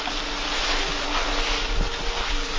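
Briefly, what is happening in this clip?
Wind blowing over the microphone outdoors.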